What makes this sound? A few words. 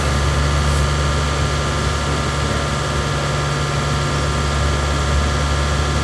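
machine hum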